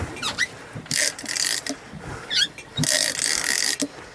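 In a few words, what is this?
fishing reel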